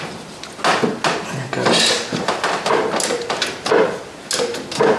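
Metal hand tools knocking and scraping against engine parts while a wrench works on the alternator's lower mounting bolt: irregular clinks and rubbing, about half a dozen separate knocks.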